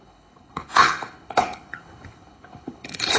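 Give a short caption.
Ring-pull lid of a tall metal can of peanuts being prised up and peeled open: a few sharp tearing cracks.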